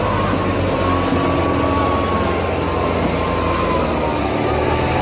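Kubota and New Holland 5501 tractors' diesel engines running hard under full load, pulling against each other in a tug-of-war. A steady high whine sounds over the engine noise throughout.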